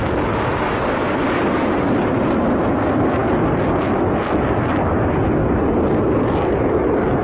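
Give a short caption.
Jet noise from a pair of F/A-18 Hornet fighters passing low.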